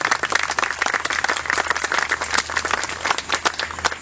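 Audience applauding, many hands clapping, thinning out near the end.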